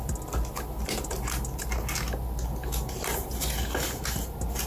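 Scattered light clicks and soft plastic crinkles as polymer banknotes are slid into a clear plastic binder pocket and the binder's plastic pages are turned.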